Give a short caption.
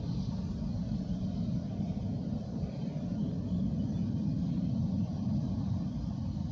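Twin-engine jet airliner's engines at takeoff power as it climbs away after liftoff: a steady low rumble that swells and eases a little.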